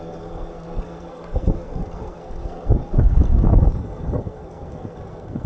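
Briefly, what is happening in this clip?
Wind buffeting the microphone of a camera on a moving bicycle, swelling and dropping in gusts, over a faint steady hum.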